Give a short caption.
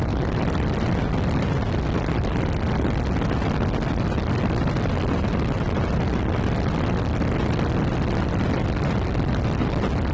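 Steady low rumble of an aircraft in flight.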